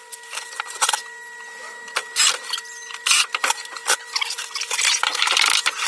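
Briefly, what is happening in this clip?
Handling noise.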